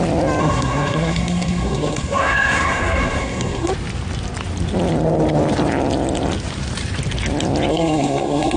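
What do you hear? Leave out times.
Kittens meowing while they eat raw fish.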